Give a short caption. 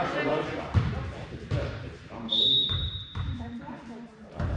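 Basketball bouncing on a hardwood gym floor.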